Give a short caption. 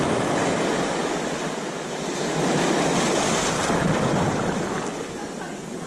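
Small ocean waves breaking and washing up a sandy beach.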